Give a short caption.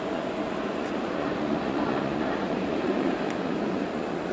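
Airbus A319-114's CFM56 jet engines heard from a distance during the landing rollout.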